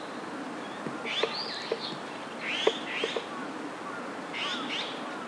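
Japanese pygmy woodpecker pecking out its nest cavity inside a tree trunk: irregular, dull taps of the bill chiselling wood. Groups of short bird chirps sound over the tapping every second or two.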